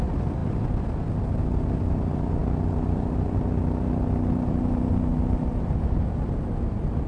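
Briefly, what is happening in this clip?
Yamaha Ténéré 700's 689 cc parallel-twin engine running at steady road speed.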